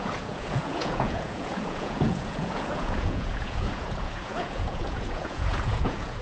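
Racing canoe paddles stroking and splashing through river water at about one stroke a second, with wind rumbling on the microphone in the second half.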